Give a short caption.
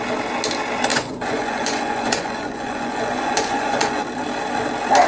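Old, dirty Gordian Hettich Sohn Black Forest cuckoo clock movement with its strike train running out of the case: a steady rasping whirr of the gear train.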